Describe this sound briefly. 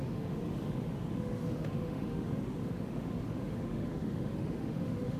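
Jet airliner cabin noise heard at a window seat.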